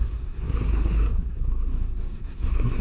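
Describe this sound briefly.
Domestic cat purring steadily close to the microphone.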